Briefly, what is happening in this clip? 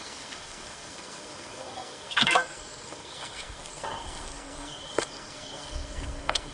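Outdoor ambience with small bird chirps, over light handling sounds of food preparation: a wooden rolling pin knocking on a wooden board and a metal spoon scraping meat filling onto dough.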